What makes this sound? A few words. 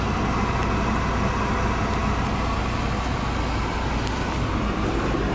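car engine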